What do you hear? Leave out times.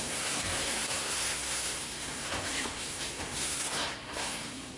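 Groceries being put away in a kitchen refrigerator.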